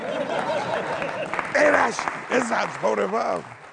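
Studio audience applauding after a punchline, with a man's voice speaking over it in the second half.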